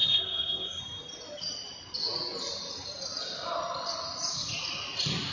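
Basketball game sounds: sneakers squeaking on the hardwood court and the ball bouncing, with players calling out. A loud, high squeal lasting about a second and a half comes at the start, and a dull thump comes near the end.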